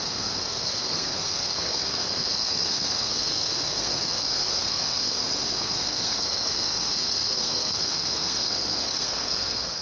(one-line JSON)
{"title": "Serinha - Small wood in the Brazilian countryside, insects and birds", "date": "2018-03-10 16:00:00", "description": "Close to the small village of Serinha, during the day, some insects, a few birds, the river far away in background and sometimes light voices (far away).\nRecorded with a MS Schoeps in a CINELA Windscreen\nSound Ref: BR-180310T03\nGPS: -22.388273, -44.552840", "latitude": "-22.39", "longitude": "-44.55", "altitude": "843", "timezone": "America/Sao_Paulo"}